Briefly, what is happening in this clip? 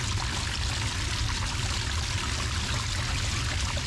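Small cascade of water pouring and trickling steadily into sand.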